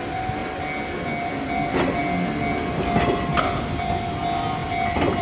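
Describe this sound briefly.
Japanese level crossing alarm ringing steadily while an electric train rolls slowly past.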